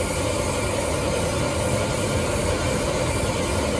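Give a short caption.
Steady hiss of a compressed-air spray gun spraying paint onto an alloy wheel, with a steady machine drone underneath.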